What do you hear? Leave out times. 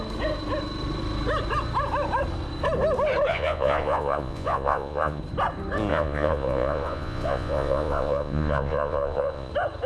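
Stray dogs barking over and over in quick runs as they chase a motorcycle.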